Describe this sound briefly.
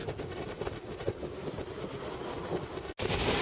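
Car cabin noise while driving: a steady engine hum mixed with tyre and wind noise.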